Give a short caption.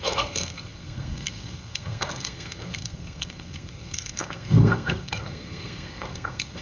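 Hand tools and small electrical parts handled on a workbench: wire strippers clicking and snipping, a receptacle and tools knocked and set down. Irregular sharp clicks and knocks throughout, with a handful of louder clunks.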